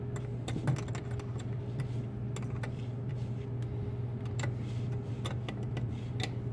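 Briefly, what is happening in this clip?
Scattered light metallic clicks and clinks of small steel nuts, studs and screws being handled and threaded by hand onto a mini lathe's carriage.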